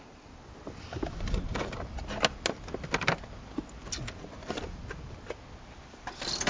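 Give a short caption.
Scattered clicks and knocks of hands working on plastic clips, fittings and wiring in a car's engine bay.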